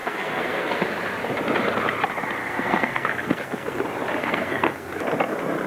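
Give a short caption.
Skateboards riding a concrete bowl: a busy, crackly rolling noise of urethane wheels on concrete, broken by many sharp clacks of boards and trucks.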